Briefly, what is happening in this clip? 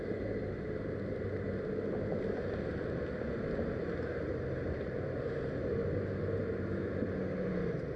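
Steady running noise of the small vehicle carrying the camera as it travels along the street, with wind on the microphone and a faint steady high whine.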